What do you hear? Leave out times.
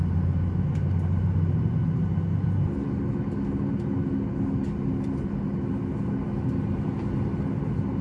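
Steady low drone heard inside the cabin of a Boeing 737 MAX 8 during pushback.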